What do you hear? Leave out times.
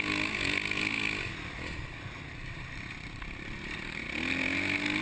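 Dirt bike engine revving up and dropping back again and again as the throttle is worked, with wind noise over the microphone.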